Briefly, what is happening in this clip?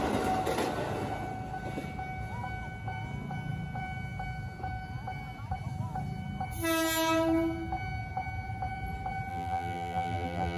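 A KRL Commuter Line ex-JR 205 series electric train running close past.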